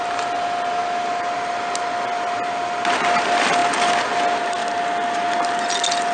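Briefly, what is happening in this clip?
Coal forge fire burning under a steady air blast: a constant whine and rush of air, with scattered crackles and pops from the coals.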